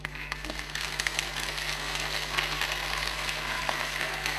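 Audience applauding, many hands clapping at once; it starts suddenly and keeps on steadily.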